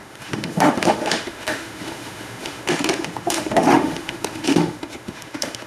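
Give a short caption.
Stiff clear plastic clamshell packaging being pried and pulled open by hand, crackling and clicking irregularly as the hard plastic flexes and snaps.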